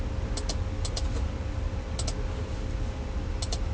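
Four short double clicks at uneven gaps, each a quick pair like a key or button pressed and released, over a steady low electrical hum.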